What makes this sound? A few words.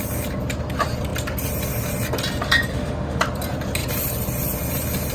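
spray paint can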